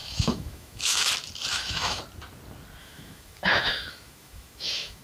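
Packing material handled in several short bursts of crunching and rustling, as a fragile item is pulled out of its styrofoam packing.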